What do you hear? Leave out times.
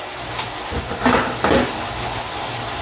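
Kitchen handling sounds: a string of knocks and clatters from cupboard doors and a metal baking pan being handled.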